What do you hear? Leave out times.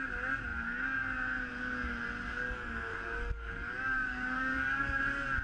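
Snowmobile engine running hard under load while climbing a steep snowy hill, a steady high-revving drone whose pitch wavers early on.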